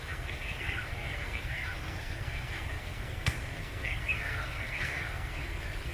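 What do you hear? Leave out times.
Bulbuls calling.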